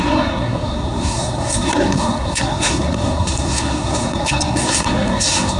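Tennis ball knocks on a hard court: one sharp loud knock about one and a half seconds in, then several lighter irregular taps, with short shoe scuffs near the end.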